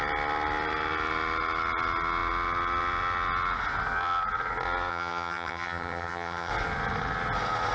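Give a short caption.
Motorized bicycle's small engine running while riding, its pitch rising and falling slowly with throttle and road speed; it starts abruptly at the outset.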